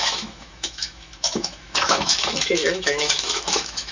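Small figure packaging handled and opened by hand: a brief crinkle of plastic and several sharp clicks as a small box and a clear plastic bag are worked open.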